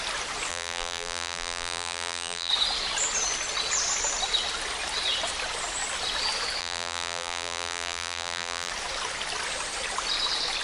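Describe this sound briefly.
Steady rush of running water, like a stream, with short high bird chirps scattered throughout.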